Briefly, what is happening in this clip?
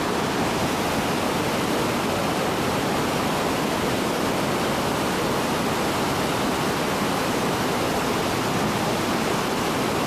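Steady rushing roar of a whitewater rapid, water pouring over rock ledges.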